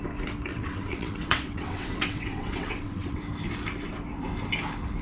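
A man chewing a mouthful of doner kebab meat in pitta bread: faint wet mouth clicks and smacks at irregular moments, the clearest about one and a half seconds in, over a steady low hum.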